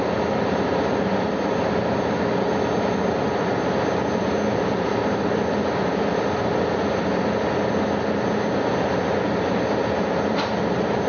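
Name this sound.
engine room machinery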